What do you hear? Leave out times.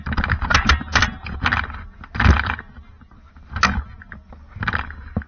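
Irregular scuffs, thumps and knocks of movement and handling during a Nerf game, with a few sharp clicks.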